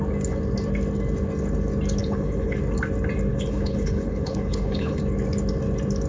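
Water dripping and bubbling in a brine shrimp culture container: many small irregular drips and pops over a steady low hum.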